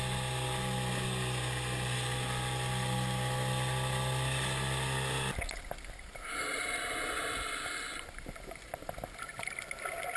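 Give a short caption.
Small outboard motor on an inflatable dinghy running at a steady speed.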